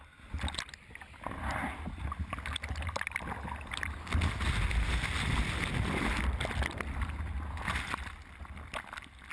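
Whitewater of a large breaking wave rushing over a board-mounted camera, water churning and splashing against it with a low rumble. The rush builds from about one and a half seconds in, is loudest in the middle, and eases near the end.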